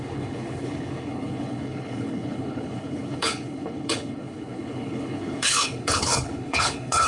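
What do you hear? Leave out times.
A metal utensil clinking and scraping against a plate and wok as stir-fried greens are stirred and served.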